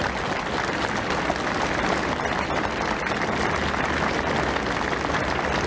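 A large crowd of schoolboys applauding, a steady dense clapping that holds at an even level.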